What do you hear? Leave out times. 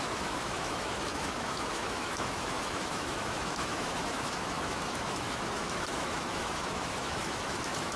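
Steady rain with scattered sharp drip ticks, an even unbroken hiss that holds the same level throughout.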